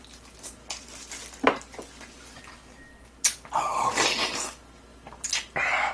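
Close-up eating sounds: light chewing clicks, then noodles slurped out of spicy jjamppong broth, a hissing slurp of about a second some three and a half seconds in and a shorter one near the end.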